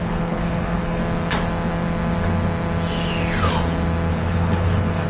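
Steady low electrical hum and hiss with a few faint sharp clicks, and a brief falling squeak about two and a half seconds in.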